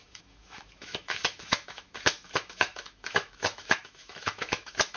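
Thick, new Necronomicon tarot cards being shuffled by hand: a quick run of card slaps and riffles, about five a second, starting about a second in.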